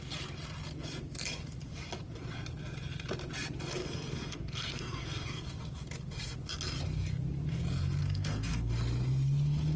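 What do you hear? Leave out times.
Scissors snipping through green construction paper, with faint cuts and paper rustling.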